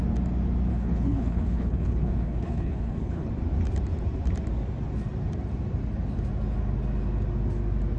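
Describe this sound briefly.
City bus running, heard from inside the passenger cabin: a steady low engine and road rumble.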